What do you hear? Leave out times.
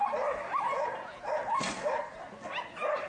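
Dog barks and yips: many short barks scattered throughout.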